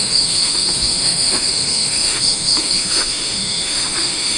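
Steady chorus of insects, a high continuous trill, with a few faint soft thuds.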